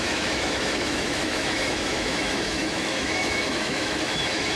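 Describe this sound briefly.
Freight cars of a manifest train rolling past: a steady, unbroken noise of steel wheels on rail, with faint high-pitched wheel squeal running through it.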